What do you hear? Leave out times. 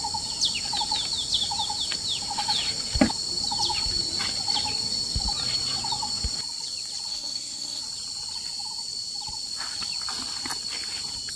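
Insects chirring steadily in several high, unbroken tones.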